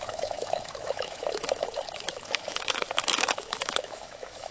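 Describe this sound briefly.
Water trickling and bubbling steadily.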